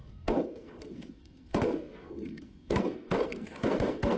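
Several shotguns firing at incoming Canada geese: about six sharp bangs in quick, uneven succession, each with a short echo.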